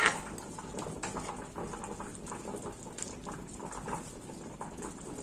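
Tablespoon scooping flour from a plastic tub and tipping it into a plastic measuring jug: faint scrapes and light taps, with a brief louder rustle right at the start as the tub is handled.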